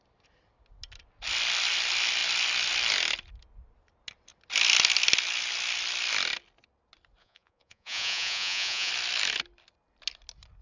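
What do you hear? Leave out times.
ACDelco 3/8-inch brushed cordless electric ratchet running in five short bursts, driving 10 mm valve cover bolts tight. Each run ends as the ratchet stops at a tightened bolt.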